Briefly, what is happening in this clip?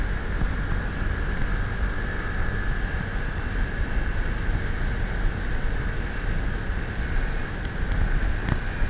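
A vehicle on the move: a steady engine and road rumble under heavy wind buffeting on the microphone.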